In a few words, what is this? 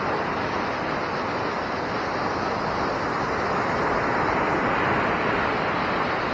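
ocean surf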